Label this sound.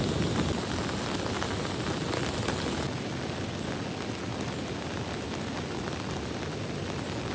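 rain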